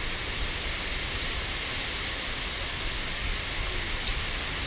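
Steady outdoor background hiss in woodland, with a faint low rumble underneath and no distinct events.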